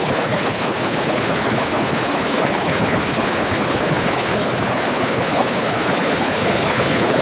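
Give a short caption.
Steady rain falling, heard from under a large fabric canopy.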